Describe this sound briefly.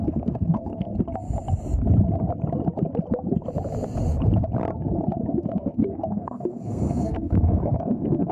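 Underwater noise heard through a diver's camera housing: a dense, steady rumbling and bubbling.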